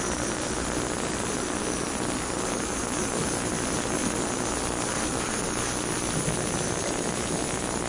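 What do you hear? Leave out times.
Handheld gas torch burning with a steady hiss, its flame passed lightly over a carved white pine figurehead to scorch the wood.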